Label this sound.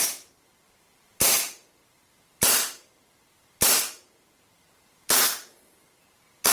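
airsoft pistol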